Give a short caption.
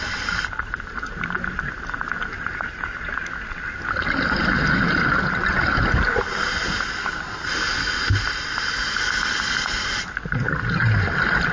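Scuba diver breathing through a regulator underwater.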